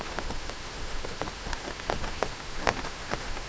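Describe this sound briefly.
Steady rain falling, with large drops striking close by at irregular intervals over an even hiss.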